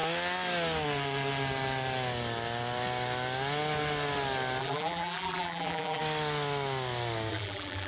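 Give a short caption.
Stihl two-stroke chainsaw at full throttle in a cut.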